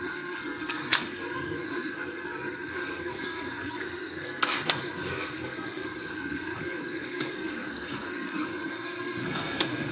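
Wooden spatula stirring and scraping a sticky rice and jackfruit mixture (biko) in a pan, with a few sharp knocks of the spatula against the pan about half a second in, around four and a half seconds in and near the end, over a steady hum.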